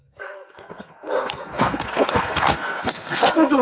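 Sound of recorded footage of a police officer wrestling with a man, resuming after a pause: scuffling, rustling and knocking with strained, unclear voices.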